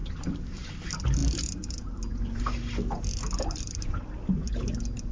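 Small fishing boat afloat on the river: a steady low rumble, with two dull knocks, one about a second in and one near the end.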